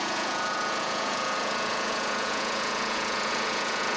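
Tecumseh single-cylinder engine of a Snapper Hi Vac push mower running steadily at a constant, loud level.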